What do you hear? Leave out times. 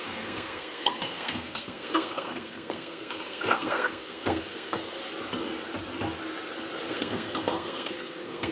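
Mutton, onions and whole spices frying in oil in an open pressure cooker, a steady sizzle as the meat is browned to dry off its water. A metal ladle stirs and scrapes against the pot.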